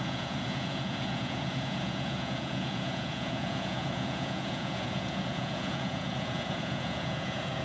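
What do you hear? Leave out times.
Claas Lexion 650 combine harvester and John Deere 6930 tractor running side by side, the combine threshing wheat and unloading grain into the tractor's trailer. A steady, unbroken drone of engines and machinery.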